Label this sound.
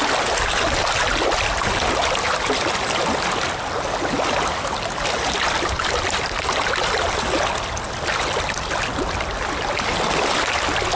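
waves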